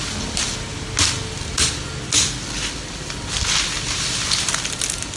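Three sharp woody cracks as branches are cut back by hand, about half a second apart, the third the loudest, with faint rustling of leaves afterwards.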